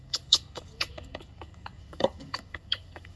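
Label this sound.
monkey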